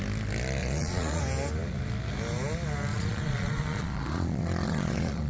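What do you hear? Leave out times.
Several motocross bikes racing, their engines revving up and down as they pass, overlapping.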